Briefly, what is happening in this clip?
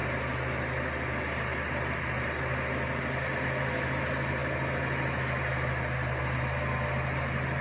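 Diesel engines of a Shantui crawler bulldozer and a hydraulic excavator running steadily while the dozer pushes soil with its blade.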